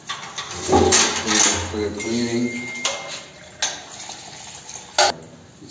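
Metal paint cans and their lids clinking and knocking as they are handled, a series of separate sharp knocks with the loudest near the end.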